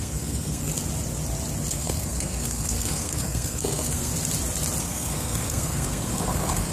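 Fish sizzling and crackling over hot charcoal in a wire grilling basket, with a few sharp pops about one and a half seconds in, over a steady low rumble.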